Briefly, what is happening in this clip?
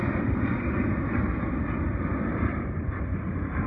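Boeing 767 jet freighter's two engines at climb-out power right after takeoff.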